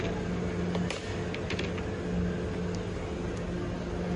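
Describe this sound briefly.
A handful of sharp clicks and rattles as a black plastic shopping basket and its handles are handled on a wire shopping cart, over a steady background hum.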